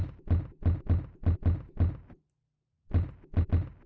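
A kick drum sample made from a recorded guitar case slam, bit-crushed and saturated in Native Instruments Battery. It is triggered in a quick even pattern of about four deep hits a second, stops for under a second about two and a half seconds in, then starts again, while its low-pass filter cutoff is swept.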